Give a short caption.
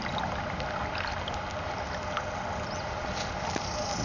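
Gentle river water lapping and trickling against a drifting canoe.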